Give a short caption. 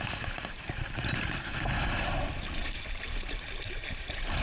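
Strong river current rushing and gurgling around a net handle held in the water.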